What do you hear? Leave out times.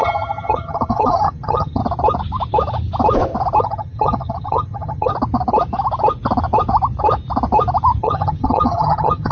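White-breasted waterhen calls repeated rapidly and without a break.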